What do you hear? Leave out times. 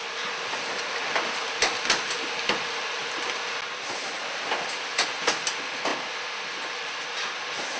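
Automated assembly machine running: irregular sharp clacks of pneumatic actuators and grippers moving parts.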